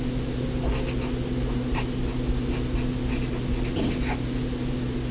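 Felt-tip marker writing on paper: short, irregular strokes, a few each second, over a steady low hum.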